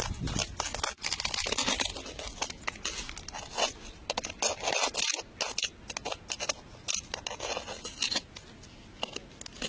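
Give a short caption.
A metal pick scraping and scratching at wet rock and mud, in irregular gritty bursts mixed with small sharp clicks, with quieter stretches in between.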